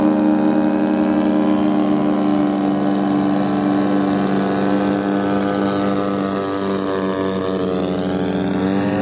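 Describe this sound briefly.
Radio-controlled model airplane engine droning steadily in flight.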